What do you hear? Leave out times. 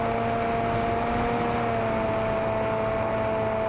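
Maxi Swift RC flying wing's motor and propeller heard from the onboard camera, a steady drone with a rushing haze.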